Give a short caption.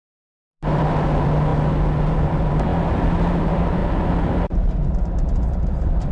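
Hot water poured into an insulated cup, the pitch rising as the cup fills. After a short silence comes loud, steady driving noise from a vehicle on the road, heavy wind and road noise with a low rumble, changing abruptly at a few cuts.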